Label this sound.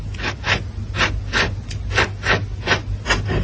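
clicks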